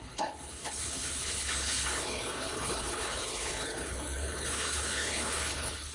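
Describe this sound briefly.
Oxy-fuel cutting torch hissing steadily as it cuts the steel plate of an excavator boom.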